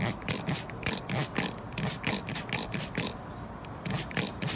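Hand trigger spray bottle squirting in quick pumps, about four a second, with a short pause about three seconds in before a few more.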